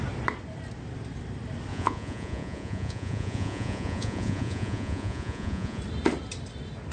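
Steady low rumble of road traffic, with a few sharp clicks or knocks, the loudest about five and a half seconds in.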